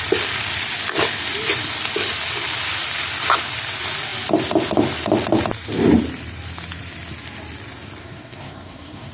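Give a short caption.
Potatoes and cauliflower sizzling in a steel kadhai while a spoon stirs and scrapes against the metal, with scattered clicks.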